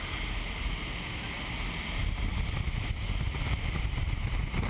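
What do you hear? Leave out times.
Steady rush of an indoor vertical wind tunnel's airflow buffeting a camera microphone worn by a flyer inside the flight chamber.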